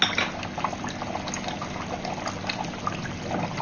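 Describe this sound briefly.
Thick meat and potato curry bubbling and popping as it simmers in an open aluminium pressure cooker.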